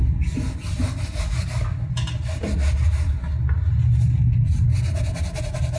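A clean paper towel pressed and rubbed over wet watercolor paper: faint, repeated scuffing and rustling that comes and goes. It is blotting the paper dry and lifting the paint off to lighten the area.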